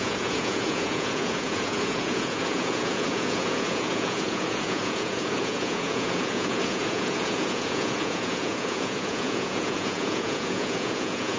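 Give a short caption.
Heavy tropical downpour: a loud, steady hiss of rain pouring onto the road, palm fronds and foliage.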